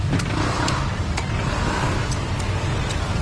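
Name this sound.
traffic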